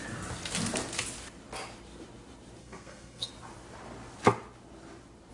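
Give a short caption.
Knife chopping on a cutting board.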